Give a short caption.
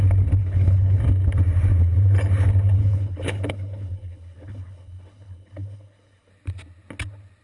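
Steady low rumble of riding noise, wind and road vibration, picked up by a camera mounted on a bicycle's seat post as it rolls over wet city streets.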